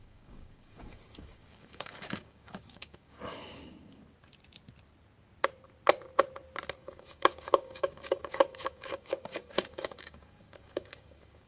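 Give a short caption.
Small clicks, ticks and scrapes of plastic handling as a screw is turned out of a toy drum set's plastic base with a small screwdriver.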